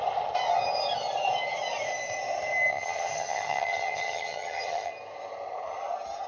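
Sound-decoder recording of a first-generation diesel multiple unit engine running under power, played through a pair of small megabass speakers in a Heljan Class 128 parcels unit model as it moves off along the track. A higher whine joins the engine sound about half a second in.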